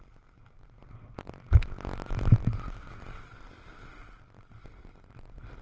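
Snowboard sliding and carving over packed snow, with wind on the microphone. About one and a half seconds in comes a loud thump, then about a second of hard scraping from the board's edge biting into the snow.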